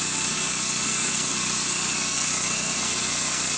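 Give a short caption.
Woodland Mills HM122 portable bandsaw mill running: its small gas engine runs steadily under load while the band blade saws along a log, with a high hiss from the cut.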